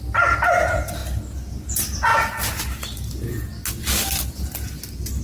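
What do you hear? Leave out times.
Chickens calling.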